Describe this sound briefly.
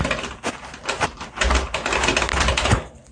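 Otis elevator's recorded voice announcement playing muffled and garbled from the car's speaker, mixed with clicks of the car's push buttons being pressed.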